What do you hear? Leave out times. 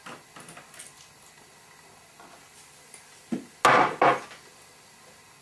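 Containers being handled on a tabletop: a few faint clicks.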